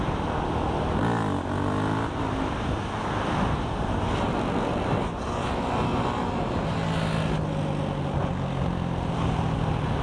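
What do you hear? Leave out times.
Sport quad's engine running at speed on the road, its pitch rising and falling a few times as the rider works the throttle and gears, over heavy wind noise on the helmet-mounted microphone.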